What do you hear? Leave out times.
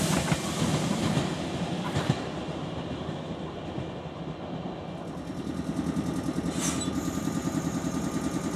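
JR Kyushu 813 series electric multiple unit accelerating past.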